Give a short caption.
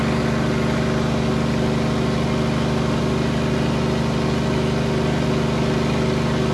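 Cummins QSZ13-G3 inline six-cylinder diesel engine driving its generator, running steadily at a governed 1500 rpm under heavy load that rises from about 58% to 77% of rating. It gives a constant engine drone that holds its pitch as the load grows.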